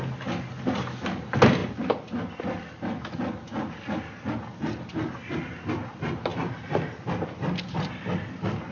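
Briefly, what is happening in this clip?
A steady run of small clicks and taps, irregular and close together.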